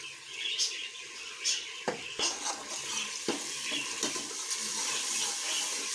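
Chilli, turmeric and onion-garlic masala frying in oil in an aluminium pressure cooker, sizzling steadily while a steel ladle stirs it. The ladle scrapes the pot and knocks against it a few times around the middle.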